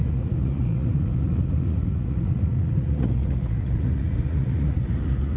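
Steady low rumble of a car's engine and tyres on the road, heard from inside the moving car's cabin.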